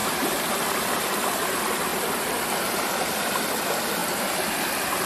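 Shallow stream flowing, a steady rush of water.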